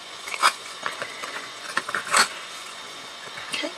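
Light taps and clicks of thin MDF craft pieces being handled, with one sharp knock a little past halfway as the MDF side panel is fitted onto the glued assembly.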